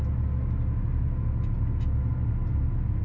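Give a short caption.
Valtra tractor's diesel engine running steadily, heard from inside the cab while it hauls a loaded silage trailer: an even low drone with a few faint ticks.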